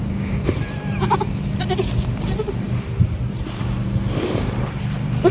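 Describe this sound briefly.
Boer goat kid bleating.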